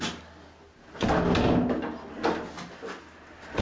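Several knocks and clunks with rustling between them, like a door or cupboard being handled at close range; the loudest rustling comes about a second in.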